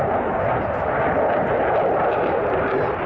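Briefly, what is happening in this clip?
Eurofighter Typhoon FGR4 fast jet's twin Eurojet EJ200 turbofans in reheat, a loud continuous jet roar whose pitch slowly falls.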